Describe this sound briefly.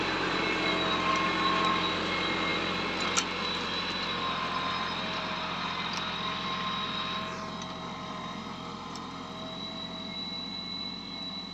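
Massey Ferguson 6028 mini tractor's diesel engine running steadily while pulling a plough.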